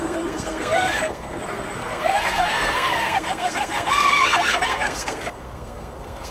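RC rock crawler's electric drive motor and gears whining under throttle, the pitch rising and falling as the throttle is worked, easing off about five seconds in.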